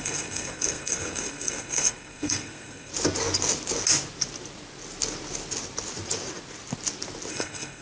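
Pastry brush dabbing and stroking melted butter over the warqa-pastry top of a pastilla: faint, intermittent soft scratchy brushing with a few light clicks, the sharpest about three and a half seconds in.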